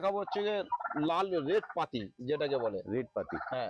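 Speech: a person talking in Bengali, quick and continuous, with short breaks between phrases.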